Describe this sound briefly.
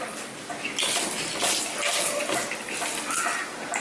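Fingers squeezing and mixing rice with a wet mashed greens dish (shak ghonto) on a steel plate: a run of wet squelches and small clicks, ending with a handful lifted to the mouth.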